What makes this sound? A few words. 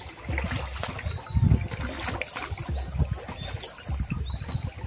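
canoe paddle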